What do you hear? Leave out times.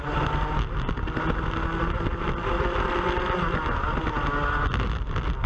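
Onboard sound of a racing kart's engine at full race pace, its pitch climbing on the straights and dropping off into the corners, over and over through a lap.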